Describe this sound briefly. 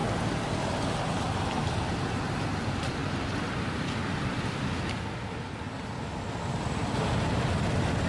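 Steady outdoor background noise.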